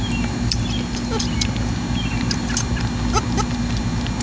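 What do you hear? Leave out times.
Newborn Kiko-Nubian cross goat kids sucking on bottle nipples: a scattered run of small wet clicks and smacks.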